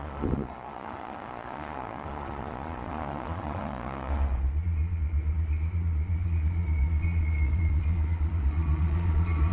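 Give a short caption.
Union Pacific freight train passing close by.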